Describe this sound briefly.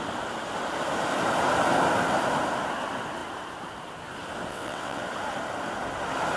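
Small sea waves breaking and washing up a sandy shore.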